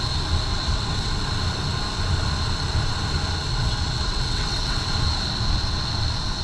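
Six-speed sport motorcycle's engine running steadily while cruising in fourth gear, heard from a camera mounted on the bike. A steady high-pitched whine runs alongside it.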